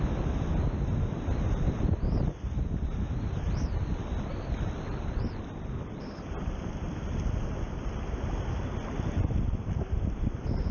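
Loud, steady rushing of whitewater through a creek rapid, with wind-like buffeting on the microphone.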